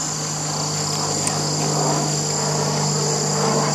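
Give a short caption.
Steady, high-pitched chorus of insects trilling, with a low steady hum beneath it.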